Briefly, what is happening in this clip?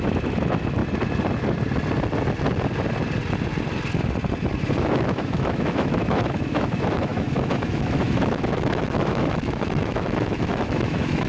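BSA WM20's single-cylinder side-valve engine running steadily at road speed.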